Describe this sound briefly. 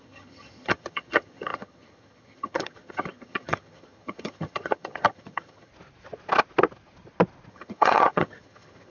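Scattered knocks and clicks of wooden boards and bar clamps being handled as an edge-glued board panel is clamped up.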